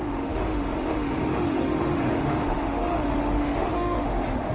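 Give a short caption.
Yamaha YZ250 two-stroke dirt bike engine revving up and falling back again and again as it accelerates and shifts.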